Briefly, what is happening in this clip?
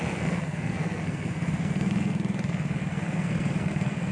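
Small motorcycle engine running steadily while riding in traffic.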